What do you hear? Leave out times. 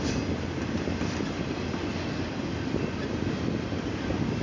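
BNSF double-stack intermodal container train rolling past: a steady rumble and clatter of steel wheels on rail. Bursts of high-pitched wheel squeal come through at times.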